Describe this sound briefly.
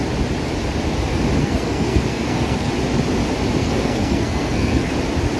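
Ocean surf breaking and washing up the beach, with wind buffeting the microphone in a steady, rumbling rush.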